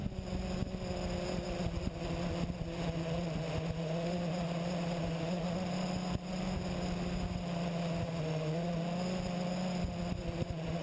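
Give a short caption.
350 QX quadcopter's motors and propellers whining steadily in flight, heard close up from its onboard camera, the pitch wavering slightly up and down.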